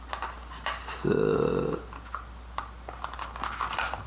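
Light clicks and taps of small plastic and paper kit parts being handled and pressed together on a tabletop. About a second in, a short hum of a voice stands out over the handling noise.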